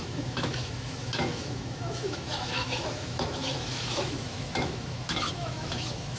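A metal ladle stirs and scrapes food around a wok, knocking sharply against the pan at irregular moments. A steady sizzle of frying runs underneath.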